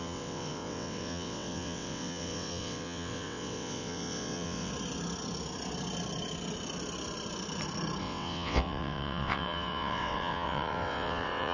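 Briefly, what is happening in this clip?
Garden-scale model train running past: a long rake of wagons rolling on the track behind a live-steam locomotive. The running noise swells as the train comes close and slowly fades as it moves away.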